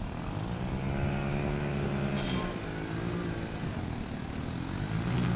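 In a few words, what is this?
pickup truck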